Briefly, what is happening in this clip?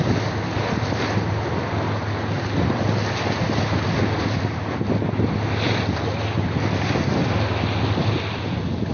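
Car ferry under way on a river: the vessel's engine drones steadily low, over the rush of water along the hull, with wind buffeting the microphone in gusts.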